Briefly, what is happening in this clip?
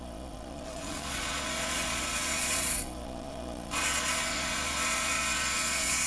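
Bench grinder motor running steadily with a hum.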